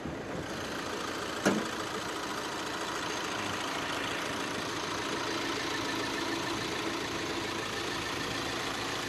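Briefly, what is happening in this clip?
A 2015 Volkswagen Crafter's 100 kW 2.0 TDI four-cylinder diesel idling steadily, heard with the bonnet open. It has about 200,000 km on it, and a Volkswagen service check found no engine problems.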